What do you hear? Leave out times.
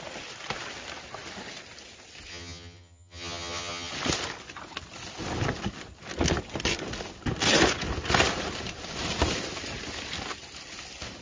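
Fresh fan-palm leaves being handled and stacked.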